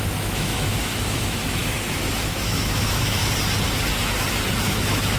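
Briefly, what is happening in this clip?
Harbour ferry under way: the engines' steady low drone over the rush of the churning wake, with wind on the microphone.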